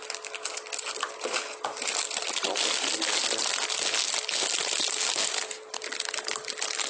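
Thin clear plastic candy bag crinkling as it is handled and emptied of gummy candies. It makes a dense crackle with a short lull about a second and a half before the end.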